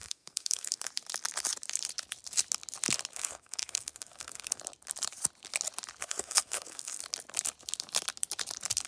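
Foil wrapper of a Donruss trading-card pack crinkling and crackling as it is pulled and torn open by hand, a dense run of sharp crackles starting under half a second in. The pack is hard to open.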